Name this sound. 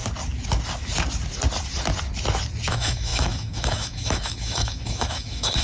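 playing cards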